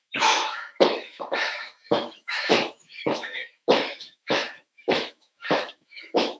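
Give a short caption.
A man breathing hard and rhythmically while exercising at full effort.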